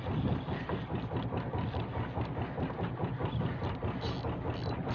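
Fishing boat's engine running steadily with a low rumble, with a couple of short hissing bursts near the end.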